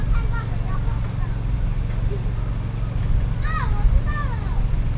大鳥國小, Dawu Township - Kids play area
Kids play area, Pumps, School children's voice, Bird cry
Dawu Township, 大鳥聯外道路, 23 March 2018, ~15:00